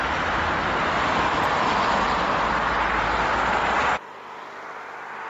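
Tyre and wind noise of a Volkswagen ID.4 GTX electric SUV driving at speed on asphalt, a steady rushing with a deep rumble and no engine note. It cuts off suddenly about four seconds in, leaving fainter road noise that grows toward the end.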